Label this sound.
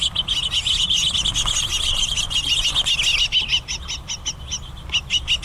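finch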